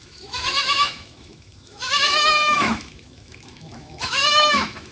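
Goat bleating three times, high calls of under a second each about two seconds apart, the middle one sliding down in pitch at its end. The crying is a goat kid calling to be bottle-fed with milk.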